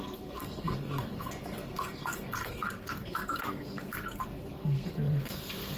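Seafood stock pouring from a carton into a measuring cup and into a pot of creamy broth, heard as a faint run of small drips and splashes, most frequent about one and a half to three and a half seconds in.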